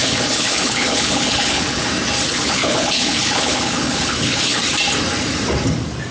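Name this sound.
faucet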